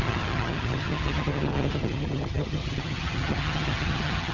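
Wind buffeting the microphone over the steady rush and splash of a sailboat's foaming wake at sea.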